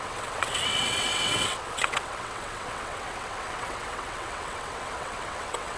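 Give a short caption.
Shallow creek water running steadily over a gravel bed.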